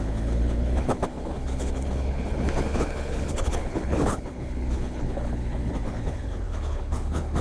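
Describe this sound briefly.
Motorcycle engine running at a steady pace, its note easing and shifting briefly part way through. Scattered clicks and knocks come through over it.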